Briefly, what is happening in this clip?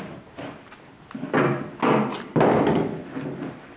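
Plywood floor-hatch panels knocking and scraping in their wooden frame as they are worked loose by hand, with a few sharp wooden knocks.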